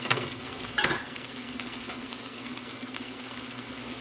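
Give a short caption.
Chow mein noodles, vegetables and chicken sizzling in a large metal pot on the stove as they are stirred and tossed with metal tongs. Scattered clicks of the tongs against the pot sound over a steady low hum.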